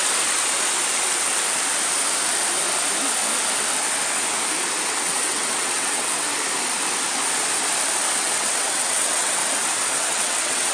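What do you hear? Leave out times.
Small waterfall pouring over rocks into a pool: a steady rush of falling water.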